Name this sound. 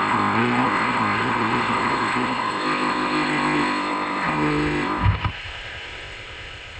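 RC airplane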